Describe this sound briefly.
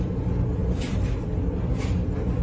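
A steady low machine hum, with several light clicks and knocks scattered through it.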